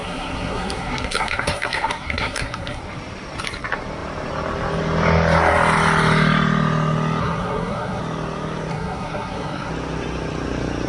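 A motor vehicle passing close by on the road, its engine swelling to a peak about five and a half seconds in and then fading, over steady road and wind noise. A run of sharp ticks comes before it.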